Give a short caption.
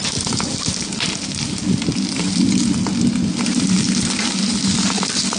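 Whole fish grilling on a wire rack over a charcoal clay stove: dripping fat sizzles and crackles on the hot coals, with many small clicks of metal tongs against the rack and fish.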